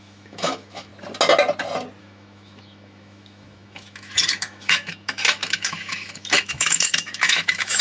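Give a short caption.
Small metal parts of a Feuerhand Nr. 75 Atom storm lantern being handled during restoration: scattered light clinks and clicks.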